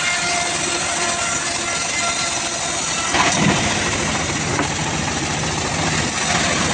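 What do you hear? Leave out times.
Homemade bandsaw sawmill running as teak is sawn, a steady machine drone.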